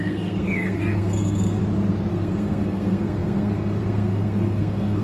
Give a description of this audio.
behind the Villa Wahnfried, the tomb of richard and cosima wagner